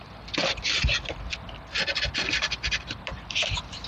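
Small plastic propeller being fitted onto the model plane's motor by hand: irregular scratches and small clicks of fingers working the prop hub, in a few short bursts.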